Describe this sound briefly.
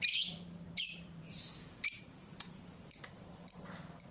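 Lovebird singing its long 'ngekek' chatter.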